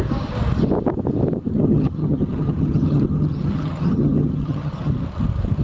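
Wind buffeting the microphone of a camera carried on a moving bicycle: a loud, uneven low rumble, with a few short rattles about a second in.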